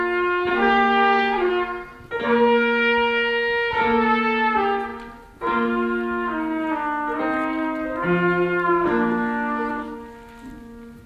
refrath, waldorfschule, aula, vorspiel
alljährliches klavier vorspiel der Klavierschüler in der schulaula. hier duett trompete und klavier - "Alle Jahre wieder"
soundmap nrw - weihnachts special - der ganz normale wahnsinn
social ambiences/ listen to the people - in & outdoor nearfield recordings